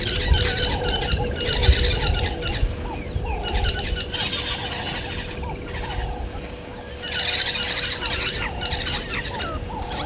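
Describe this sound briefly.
Wild birds chirping and calling, several at once, with a faint steady tone underneath.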